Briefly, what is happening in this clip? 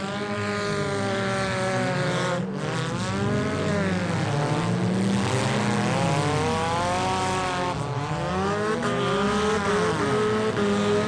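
Several demolition derby cars' engines revving together, their pitches rising and falling as the cars accelerate and back off.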